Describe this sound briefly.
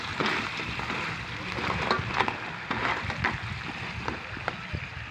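Crabs frying in a metal wok: a steady sizzle, with irregular knocks and clatters of shells against the pan as they are stirred.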